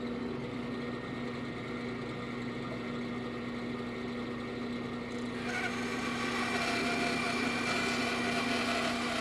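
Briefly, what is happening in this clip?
Band saw running.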